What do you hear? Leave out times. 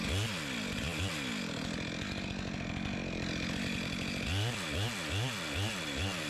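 Stihl MS 462 two-stroke chainsaw running at high revs while cutting through a tree trunk. The engine note swoops up and down in several quick runs.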